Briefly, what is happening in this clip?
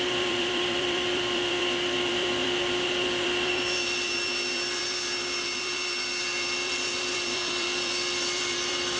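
Table saw running steadily with a combination blade set low, cutting a shallow groove into a plywood panel.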